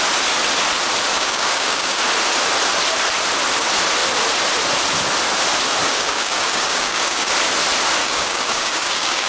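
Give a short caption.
Heavy rain falling on a flooded paved surface and a clay-tile roof, a dense, steady hiss of splashing drops.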